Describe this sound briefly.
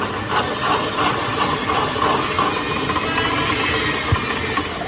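Metalworking in a shop: a steady rasping hiss of a tool working on steel.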